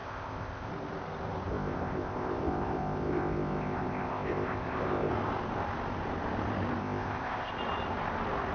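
Steady outdoor engine rumble of distant traffic across the river, growing somewhat louder about two seconds in.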